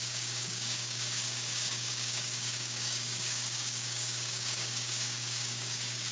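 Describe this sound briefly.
Chicken and vegetables sizzling faintly in a hot skillet as a spatula stirs them, the burner just switched off; a steady low hum sits underneath.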